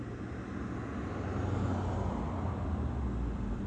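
Steady background rumble and hiss with a low hum, swelling a little in the middle; no speech.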